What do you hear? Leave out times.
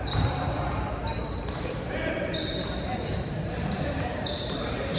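Sounds of a basketball game in a large gym: the ball bouncing on the hardwood court, short high sneaker squeaks, and indistinct voices of players and spectators calling out, all echoing in the hall.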